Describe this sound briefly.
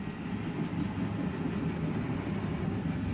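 Freight train of empty double-stack intermodal well cars rolling past, the steady noise of steel wheels on rail.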